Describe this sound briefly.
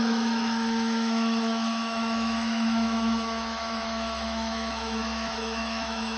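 Handheld orbital sander running with a steady motor hum, its pad sanding a blue rubber pool-table cushion flush with the wooden rail.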